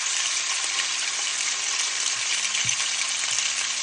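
Bite-sized chicken pieces sizzling steadily in hot oil in a wok as they are added to fry, with a few faint knocks in the second half.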